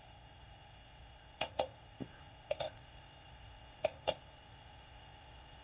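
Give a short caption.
Computer mouse buttons clicking: six short groups of clicks, mostly quick pairs, spaced out with pauses between them, as points on a shape are selected, dragged and added.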